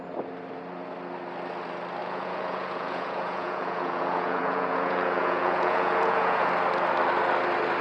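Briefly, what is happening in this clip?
Cub Cadet ZTS1 zero-turn mower running with its cutting deck engaged, mowing tall grass and weeds.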